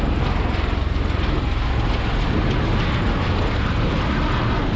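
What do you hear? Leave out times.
Military aircraft flying low overhead.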